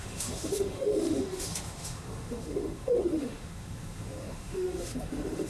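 Domestic pigeons cooing: repeated low coos that fall in pitch, about one a second, with a few faint clicks.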